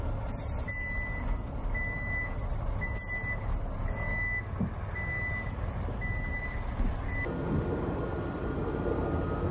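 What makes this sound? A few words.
reversing alarm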